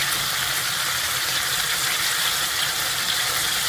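Chicken kofta patties sizzling in a wok of shallow oil over a high gas flame: a steady frying hiss with faint crackles, as the water the meat has released cooks off.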